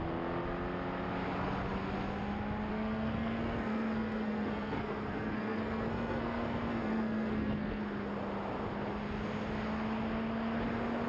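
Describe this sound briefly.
Yamaha R1's inline-four engine heard from the rider's seat, pulling at steady cruising revs under a rush of wind noise.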